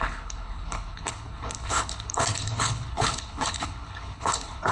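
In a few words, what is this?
cleaver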